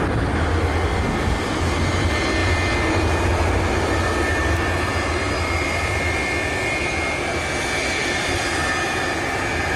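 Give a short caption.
Airbus A320 airliner's jet engines running loud and steady with a whine as the jet rolls along a wet runway, tyres throwing spray.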